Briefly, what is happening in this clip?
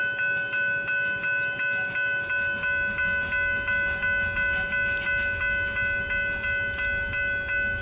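Level-crossing warning bell ringing in a steady rapid pulse while a train's rumble builds.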